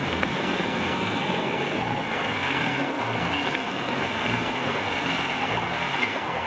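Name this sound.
train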